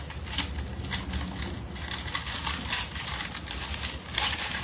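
Deco mesh rustling and crinkling as it is gathered and twisted into pipe-cleaner ties on a wire wreath frame. It is faint, with a louder stretch of rustling near the end.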